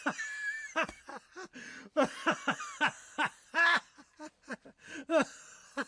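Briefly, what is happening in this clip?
Laughter-like vocal sounds.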